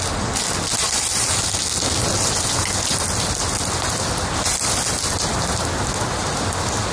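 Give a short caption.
Hot oil and meat chunks sizzling and crackling in an aluminium cooking pot, with sharp pops of spattering oil.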